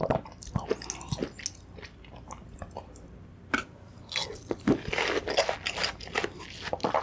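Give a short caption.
Close-miked eating of watermelon hwachae: wet chewing and slurping of watermelon chunks in sweet fruit punch, with frequent short clicks as the spoon scoops against the plastic bowl.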